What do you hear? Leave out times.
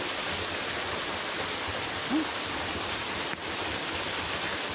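Small waterfall spilling onto a rocky brook, a steady, even rush of falling water.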